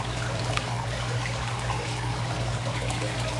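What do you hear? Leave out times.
Water trickling and lapping in an indoor fish pond, with small splashes as a hand dips food into the water and fish feed at the surface, over a steady low hum.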